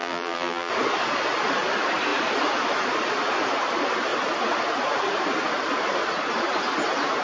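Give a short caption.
Steady rushing of a river's flowing water, an even noise with no breaks. A few faint, short high sounds are scattered over it.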